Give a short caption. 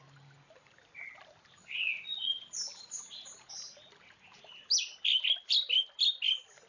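Orange-headed thrush singing: a long run of quick, varied, high whistled and twittering phrases with short pauses between them.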